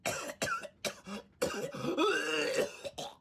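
A man coughing and clearing his throat in a quick run of short hacks, then a longer drawn-out vocal sound with wavering pitch about halfway through. The sound cuts off suddenly just before the end.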